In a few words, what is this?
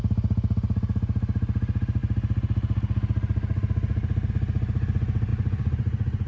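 motorcycle engine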